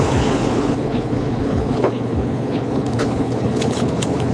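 Steady low rumbling background noise, with a few light clicks and crinkles in the second half from a plastic-wrapped triangle kimbap being handled.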